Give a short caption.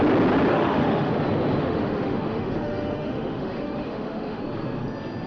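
A roller coaster train running along its wooden track.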